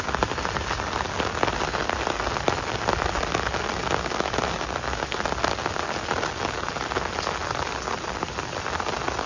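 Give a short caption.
Steady rain falling, many nearby drops heard as fine ticks.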